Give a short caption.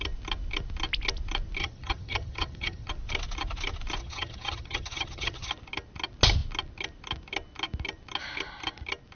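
A clock ticking steadily, with a faint low hum under it for most of the stretch and a few louder single clicks among the ticks.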